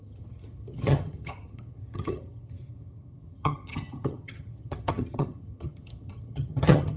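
Ceramic bowl set down on a microwave's glass turntable and a plastic microwave cover placed over it: a series of separate clicks and knocks, then the Hamilton Beach microwave's door shut with the loudest clunk near the end.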